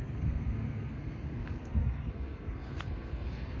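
Low, steady outdoor rumble with a couple of faint clicks.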